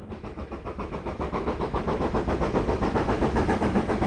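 Steam locomotive chuffing with a fast, even beat of about five chuffs a second, growing louder over the first couple of seconds and then holding steady as the train approaches.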